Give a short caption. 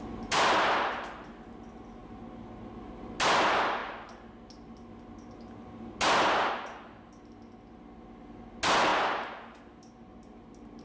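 Beretta 87 Target .22 LR semi-automatic pistol fired one shot at a time in an indoor range.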